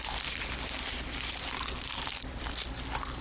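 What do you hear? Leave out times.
Crisp roasted seaweed (gim) wrapped around rice being bitten and chewed close to the microphone.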